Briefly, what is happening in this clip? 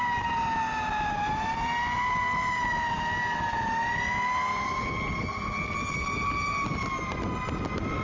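Several fire engine sirens wailing at once, their tones sliding up and down and crossing each other.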